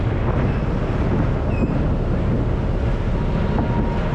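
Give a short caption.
Wind buffeting the microphone of a GoPro on a moving scooter, a steady low rumble with road and traffic noise underneath.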